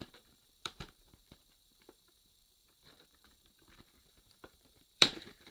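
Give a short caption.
Stiff plastic blister packaging and cardboard being handled and pulled open.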